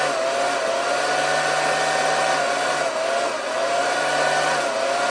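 Steady electrical whirring with a whine that slowly wavers in pitch and a low hum that comes and goes, typical of a power inverter and its cooling fan running under the load of a 200-watt immersion heater.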